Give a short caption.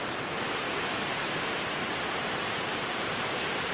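Steady rushing hiss of a waterfall cascade pouring into a rocky pool, with no break or rhythm.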